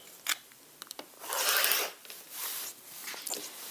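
Rotary cutter rolling along an acrylic ruler and slicing through the layers of a quilted table runner on a cutting mat. It makes a faint gritty crunch of about half a second near the middle, with a couple of soft clicks before it and shorter scrapes after.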